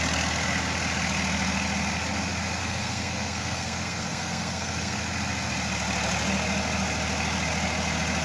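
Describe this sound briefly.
Massey Ferguson 240 tractor's three-cylinder diesel engine running steadily while hauling a heavily loaded straw trolley.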